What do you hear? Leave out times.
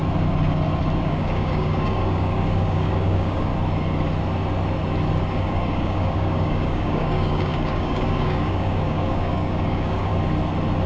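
Fendt 828 Vario tractor's six-cylinder diesel heard from inside the closed cab, running with a steady low drone while pulling a compost spreader across the field, swelling slightly a few times.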